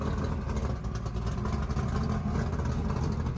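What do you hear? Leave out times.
Dirt-track factory stock race car's engine, just started, running loud and steady at low speed as the car is driven down off a trailer.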